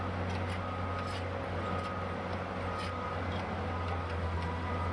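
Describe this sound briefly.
Cat 390D high-reach demolition excavator's C18 diesel engine running steadily under hydraulic load. Scattered sharp knocks and cracks come as the demolition jaws work the concrete.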